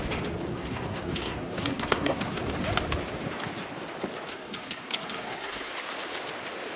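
Donek pigeons cooing in an aviary, with scattered sharp clicks and scuffs and a brief flutter of wings about five and a half seconds in.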